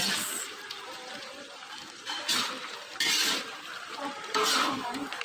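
A long metal spoon stirring and scraping chopped pork around a metal wok, about five scraping strokes, while the meat fries in its rendered fat.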